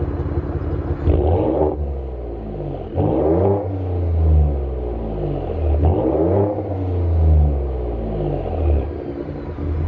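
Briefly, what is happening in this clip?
A 2022 Ford F-150's 3.5 EcoBoost twin-turbo V6 through a Corsa cat-back exhaust, revved while parked.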